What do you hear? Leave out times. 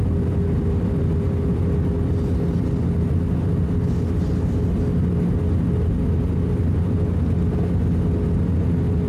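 Steady drone of an Airbus A320 cabin in flight: engine and airflow noise with a constant low hum, unchanging throughout.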